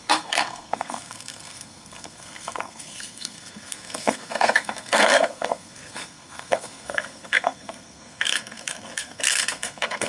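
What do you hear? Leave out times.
Plastic toy-kitchen pieces clicking and clattering: a plastic spoon stirring and knocking in a small plastic saucepan of toy food. Scattered light knocks.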